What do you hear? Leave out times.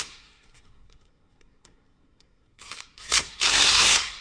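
Cordless impact wrench hammering, tightening the housing bolts on a Linde HMF 50 hydraulic pump: a few short blips.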